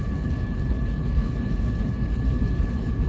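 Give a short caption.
Inside an Acela Express passenger car at speed: a steady low rumble of wheels on the rails, a constant high whine over it, and a few scattered knocks and clicks.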